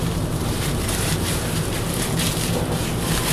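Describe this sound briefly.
Plastic cling wrap crinkling in short, scattered crackles as it is gathered and twisted by hand around a soft cheese ball, over a low steady hum.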